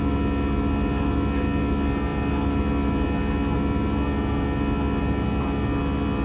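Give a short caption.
Steady cabin noise of an Airbus A320 in flight: a constant drone from the jet engines and airflow, with several steady hums layered in it.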